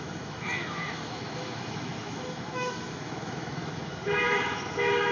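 Two short toots of a vehicle horn, one right after the other near the end, over steady outdoor background noise.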